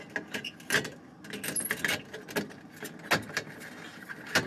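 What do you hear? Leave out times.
Sheet-metal wiring cover of a fluorescent light fixture being pushed and fitted into place by hand: irregular metallic clicks, knocks, scrapes and rattles.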